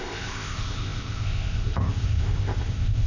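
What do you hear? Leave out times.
Water poured onto a copper plate made hot by eddy currents from spinning magnets, sizzling and hissing as it boils off.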